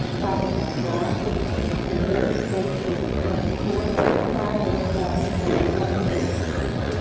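Electric 1/10-scale RC touring cars racing, their motors and drivetrains whining and rising and falling in pitch as they accelerate and brake through the corners.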